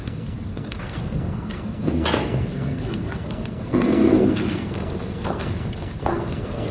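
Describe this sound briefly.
Murmur of audience members talking among themselves at tables in a large echoing hall, with scattered small knocks.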